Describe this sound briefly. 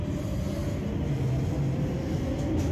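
Madrid Metro Line 10 train running through a tunnel, heard from inside the carriage.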